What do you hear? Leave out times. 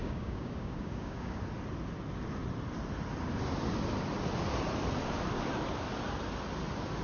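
Ocean surf breaking and washing up a steep beach, swelling louder and fading as each wave comes in, with wind on the microphone.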